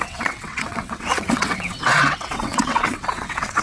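Mixed flock of geese, ducks and chickens feeding from a tray: many quick clicks of bills pecking and dabbling, with a few short bird calls and one louder call about two seconds in.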